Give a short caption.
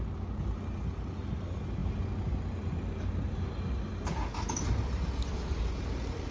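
Street traffic: a steady low rumble of cars on a city boulevard.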